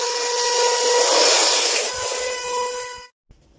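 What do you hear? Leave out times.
Small DC hobby motor spinning the propeller of a homemade model plane.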